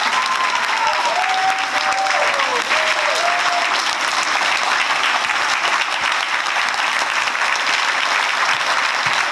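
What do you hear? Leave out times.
Audience applauding.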